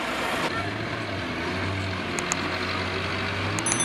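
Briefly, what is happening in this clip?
Motor-racing trackside din: engines running with indistinct talking over them.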